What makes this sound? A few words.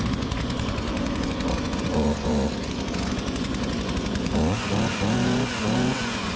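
chainsaw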